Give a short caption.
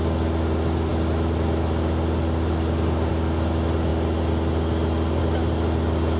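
Light propeller airplane's engine running steadily in flight, heard from inside the cabin: a constant, unchanging drone with several low hums in it.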